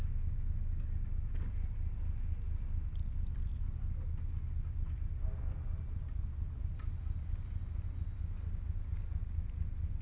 Sitting on the Bank of the river, The cleaning staff is the rest of the conversation sound, The river running through many ships, Binaural recording, Zoom H6+ Soundman OKM II